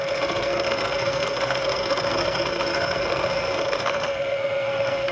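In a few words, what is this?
milling machine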